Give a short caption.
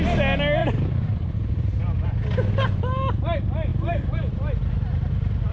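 An off-road vehicle engine runs steadily at low revs.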